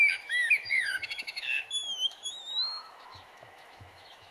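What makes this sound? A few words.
bird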